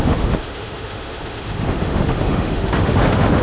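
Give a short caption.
1976 Chevy Blazer's carbureted engine running steadily at idle.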